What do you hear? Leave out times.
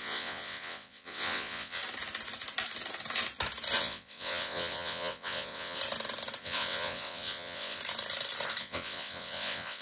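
Spool-gun MIG welding on 16-gauge aluminum sheet.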